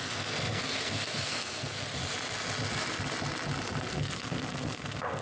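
Shrimp frying in a hot skillet as sauce is poured in: a sharp flare of sizzling as the sauce hits the pan, then a steady sizzle that slowly eases.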